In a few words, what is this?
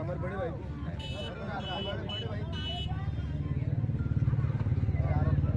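vehicle engine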